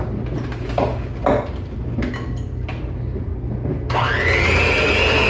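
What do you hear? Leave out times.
Electric hand mixer beating a cream cheese and sour cream mixture in a glass bowl.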